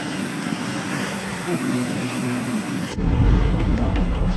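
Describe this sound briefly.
City street traffic ambience.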